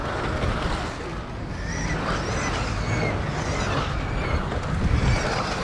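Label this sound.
RC car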